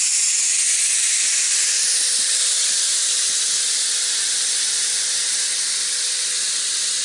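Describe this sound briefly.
FogTech VP2500 2,500-watt fog machine firing a jet of fog.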